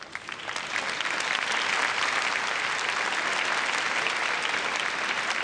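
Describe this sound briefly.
Large crowd applauding.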